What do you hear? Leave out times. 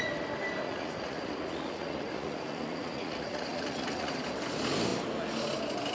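City street traffic: a steady rumble of passing vehicles.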